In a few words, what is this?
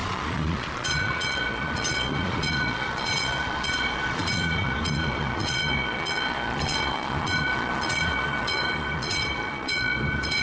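crossing bell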